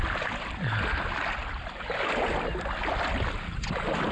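Water sloshing and splashing around a person wading in a shallow river, uneven, with a few light knocks.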